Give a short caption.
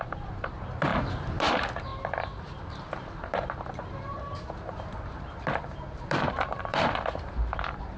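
A cleaver chopping on a wooden board in irregular sharp knocks.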